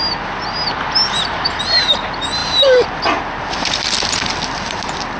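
Husky sled dog whining in a string of short, high-pitched whines that rise and fall, with one lower, falling whine about two and a half seconds in. A quick run of clicks follows about a second later.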